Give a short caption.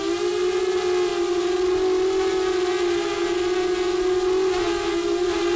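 An FPV drone's motors and propellers, heard close to its onboard camera, make a loud steady hum. The pitch wavers slightly as the throttle is adjusted in a low hover.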